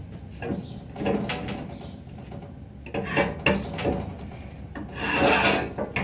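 Wooden spoon stirring and scraping against the inside of a stainless steel pot: a series of rasping strokes, with the longest and loudest scrape near the end.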